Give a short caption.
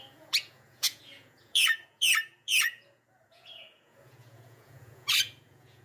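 Javan myna calling at close range: harsh squawks and clicks in quick series.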